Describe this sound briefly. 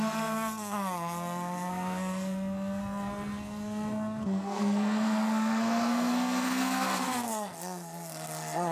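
Škoda Favorit rally car at full throttle, its engine revving up through the gears with a drop in pitch at each shift. It is heard on several separate passes, each cut off abruptly.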